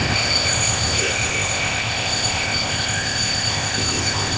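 Steady rushing hum of a running machine, with a constant low hum and a faint high whine.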